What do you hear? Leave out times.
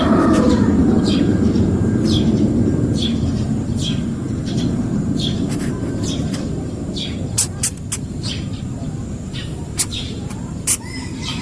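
Longhorn beetle stridulating as it is handled.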